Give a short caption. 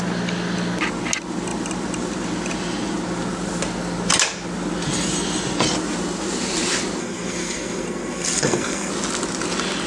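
Almond milk poured into an empty stainless steel saucepan.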